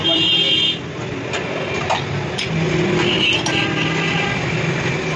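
Steady machine hum in a lathe workshop, with a faint high whine at times and a few light metal clicks and taps.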